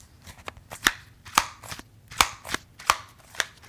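White LG Chocolate slider phone being slid open and shut over and over, its sprung slide snapping into place with a series of sharp clicks about half a second to a second apart.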